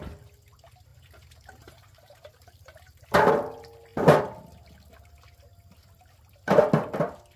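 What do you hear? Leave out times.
Liquid splashing and dripping in scattered short bursts.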